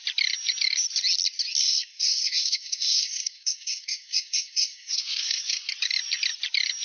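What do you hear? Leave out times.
Swiftlet lure-call recording: a dense chorus of high twittering chirps and rapid clicks, blended from the sounds of swiftlets roosting, with their wingbeats.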